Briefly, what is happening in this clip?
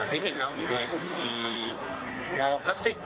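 A man talking, with no other sound standing out.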